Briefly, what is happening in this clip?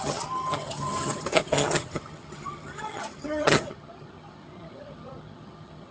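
Police cruiser siren switching between two pitches.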